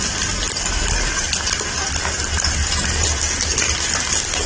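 Freshly cut okra just added to hot oil in an aluminium kadhai, sizzling with a steady high hiss as it deep-fries.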